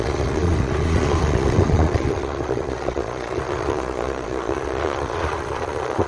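Vehicle running while moving, a steady low rumble with road noise that grows quieter over the last few seconds, with one short sharp tick near the end.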